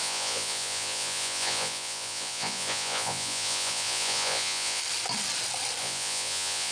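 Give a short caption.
Vegetable fried rice being stir-fried in a nonstick pan: a steady sizzle with the repeated scrape and tap of a wooden spatula tossing the rice.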